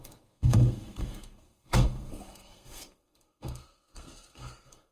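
Two sharp thumps about a second apart, then a few fainter knocks, as objects are handled and set down on a table.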